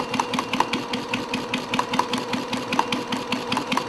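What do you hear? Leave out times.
Quarter-scale replica of a 1912 Red Wing Thoroughbred hit-and-miss gasoline engine, with a miniature magneto, running steadily with a fast, even mechanical clatter of ticks and occasional louder strokes. It is driving a small DC generator that lights miniature lamps.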